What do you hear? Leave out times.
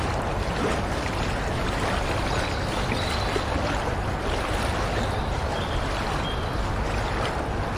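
Steady water lapping and splashing with wind rumbling on the microphone, and a few faint, short, high bird calls now and then.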